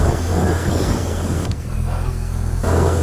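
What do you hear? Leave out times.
High-pressure washer lance at a self-service wash bay, spraying water onto a moped's front wheel and mudguard: a steady hissing spray over a low machine hum.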